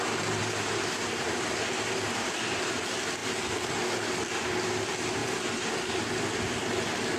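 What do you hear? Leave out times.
Blender running steadily, crushing ice with frozen strawberry puree and water into a smoothie. It cuts in suddenly and holds one even, loud pitch.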